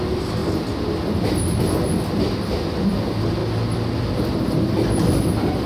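Shinano Railway 115 series electric train standing at the platform, its onboard equipment running with a steady hum.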